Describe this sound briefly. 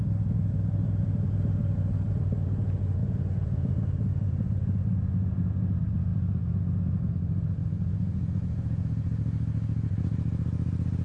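Yamaha MT-07's parallel-twin engine running steadily as the motorcycle is ridden along.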